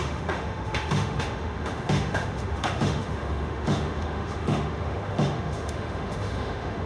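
Seven loud, sharp knocks about one a second, over steady outdoor background noise; they stop about five and a half seconds in.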